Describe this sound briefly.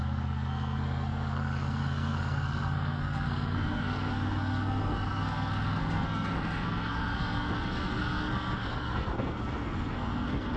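Pickup truck towing a trailer on the road: engine running steadily with road and wind noise.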